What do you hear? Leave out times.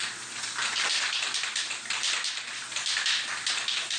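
Aerosol spray-paint can hissing in many short, rapid bursts.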